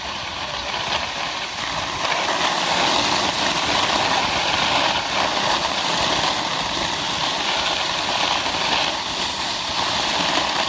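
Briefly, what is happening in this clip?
Skis sliding and scraping over packed, groomed snow: a steady hiss.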